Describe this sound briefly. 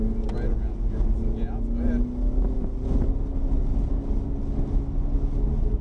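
Ferrari 488's twin-turbo V8 heard from inside the cabin, pulling steadily as the car accelerates.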